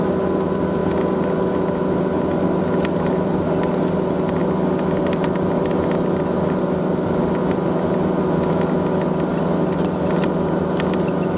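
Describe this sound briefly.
Bass Cat Bay Cat bay boat's outboard motor running under way, a steady drone over wind and water noise.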